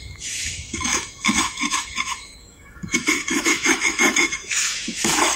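Gritty scraping and rubbing in foundry moulding sand, a run of short irregular strokes with a brief pause near the middle.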